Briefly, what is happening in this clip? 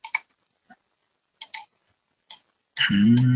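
Computer keyboard keystrokes: scattered single key presses.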